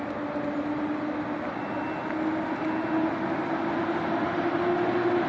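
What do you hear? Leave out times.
Intercity passenger train pulling out of the station, its motor hum rising slowly in pitch and growing louder as it gathers speed, over a steady rumble.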